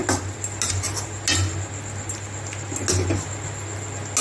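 Metal spatula scraping and clinking against a steel kadai while stirring a wet vegetable masala with milk just added, giving about five sharp, irregular knocks over a steady low hum.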